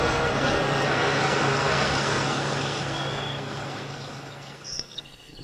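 A tractor pulling a rear-mounted mower across grass, running steadily with a constant engine hum and then fading away over the second half. Near the end a few short, high bird chirps come in.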